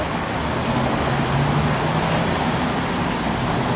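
Steady downtown traffic noise with the low hum of a vehicle engine that rises slightly mid-way and then settles.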